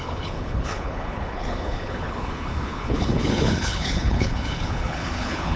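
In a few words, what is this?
train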